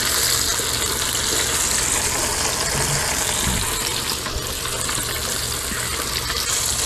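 Breaded bream fillets frying in hot oil in a skillet: a steady sizzle.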